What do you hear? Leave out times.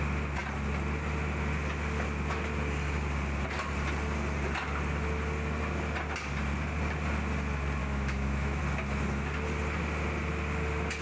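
Mitsubishi hydraulic excavator's diesel engine running steadily under working load as the bucket digs and dumps ditch mud.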